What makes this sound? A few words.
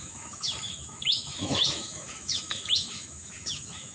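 bird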